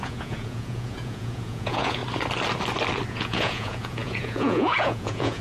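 Rustling and scraping of folders and other things being handled close to the microphone, in irregular bursts from about one and a half seconds in, with a sharp click partway through. A low steady hum runs underneath.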